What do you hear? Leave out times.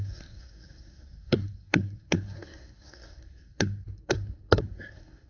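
Knife blade chopping into the bark of a small tree: a string of sharp knocks, often two in quick succession.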